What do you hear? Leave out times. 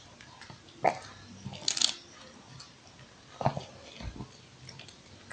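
A shih tzu biting and crunching a cracker.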